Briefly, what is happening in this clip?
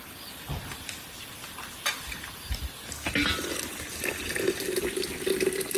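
Water poured in a steady stream from an enamel kettle into glass jars of plums and sugar, its tone rising as each jar fills.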